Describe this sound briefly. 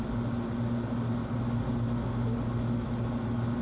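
Steady low machine hum, unchanging throughout.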